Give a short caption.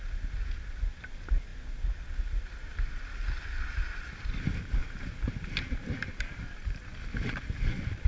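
Skis sliding slowly over packed snow.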